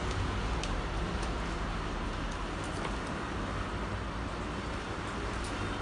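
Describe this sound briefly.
Steady background noise with a low hum, and a few faint clicks.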